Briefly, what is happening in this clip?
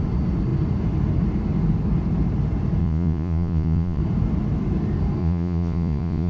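GE90 turbofan engines of a Boeing 777-300ER at takeoff thrust, heard inside the cabin near the wing: a loud, steady rumble with a faint whine above it, through liftoff and the initial climb.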